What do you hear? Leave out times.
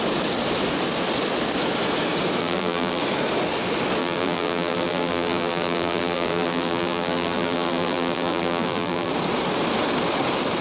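Heavy thunderstorm rain pouring steadily onto pavement, a constant downpour.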